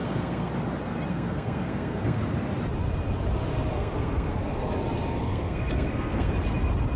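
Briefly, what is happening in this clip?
Road traffic at a wide city intersection: trucks and a car driving through, a steady low rumble of engines and tyres.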